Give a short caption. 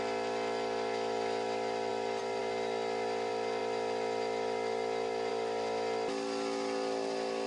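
Power sander with shop-vacuum dust extraction running steadily while sanding a wooden drum hoop.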